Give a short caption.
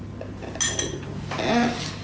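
Spoons clinking and scraping against a glass bowl as chopped fruit is stirred.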